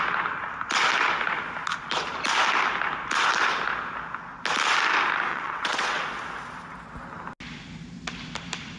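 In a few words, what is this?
firework cake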